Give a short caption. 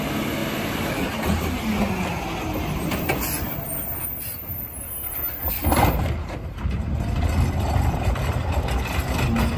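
CNG Peterbilt 320 automated side-loader garbage truck running as it drives up and pulls in.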